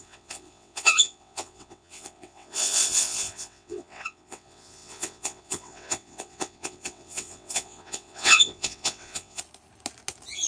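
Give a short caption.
A rosy-faced lovebird's beak snipping and biting paper: rapid, irregular crisp clicks as he cuts strips from a sheet, with a few louder rustles and tearing noises. This is papercutting, the strip-shredding lovebirds do for nest material.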